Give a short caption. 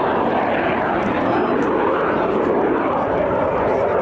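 BAE Hawk T1 jet with its single Adour turbofan flying past.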